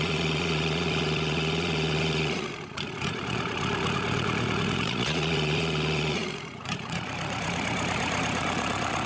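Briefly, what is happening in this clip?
Kubota V2203 DI four-cylinder diesel engine running on a test stand.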